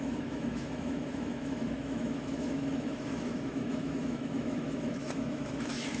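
Steady low hum with an even background noise, no distinct events.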